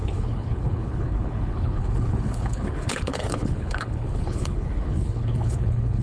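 Wind rumbling steadily on the microphone, with a few light clicks and taps of fishing tackle being handled about halfway through.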